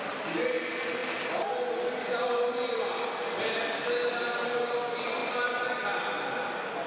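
A voice speaking without pause, echoing in a large hall.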